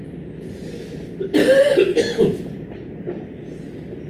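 A person coughing twice, in two short bursts about one and a half seconds in, over a steady low background hum.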